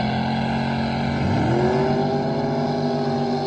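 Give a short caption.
A racing drag boat's engine at full throttle on its run.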